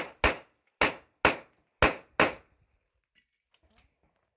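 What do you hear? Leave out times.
Rapid pistol fire from an M45A1 1911 in .45 ACP.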